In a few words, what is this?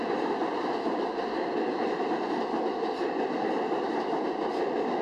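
subway train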